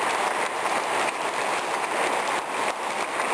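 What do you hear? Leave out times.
A crowd applauding.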